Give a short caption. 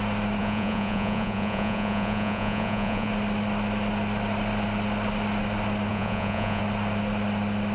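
Aerotrek A220 light aircraft in cruise flight: its engine and propeller make an unbroken low drone with a steady rush of air over it, with no change in power.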